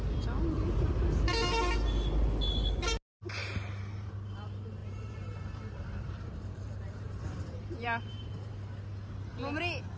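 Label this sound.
traffic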